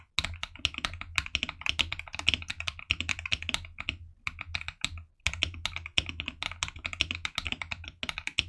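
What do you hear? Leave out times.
Continuous typing on a stock KBD67 Lite R3 mechanical keyboard with KFA N2O linear switches and kfaPBT keycaps: a dense, even run of keystroke clacks with a few momentary breaks. A faint steady low hum sits underneath.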